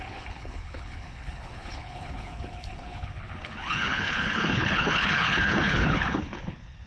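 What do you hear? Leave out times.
Electric motor and geartrain of a Traxxas TRX-4 scale RC crawler whining in bursts as it drives over leaves and plant stalks.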